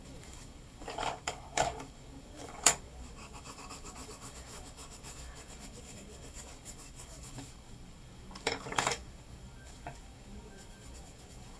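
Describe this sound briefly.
Coloured pencil scratching faintly on colouring-book paper.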